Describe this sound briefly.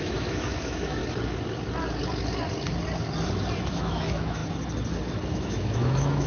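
Car engines running at a drag strip, a steady low rumble with people talking in the background.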